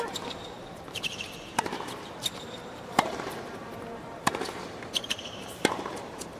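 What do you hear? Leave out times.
Tennis ball struck back and forth with rackets in a baseline rally on a hard court.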